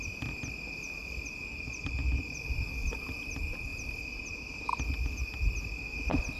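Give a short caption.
Night insect chorus of crickets.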